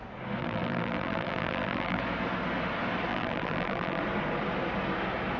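Airbus H130 single-turbine helicopter in flight: a steady rotor and turbine noise with a low hum, which jumps louder about half a second in and then holds.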